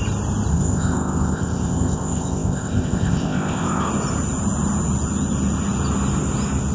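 Field ambience: a continuous high, thin insect trill, typical of crickets or cicadas, over a steady low noise.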